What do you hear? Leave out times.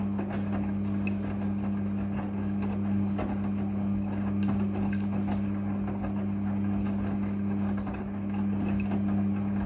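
Midea front-loading washing machine turning its drum in the wash cycle: a steady motor hum with the tumbling of wet laundry and small knocks.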